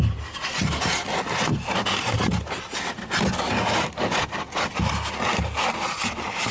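Cardboard brace being pushed and wedged into a garbage can, scraping and rubbing against the can's sides with repeated knocks.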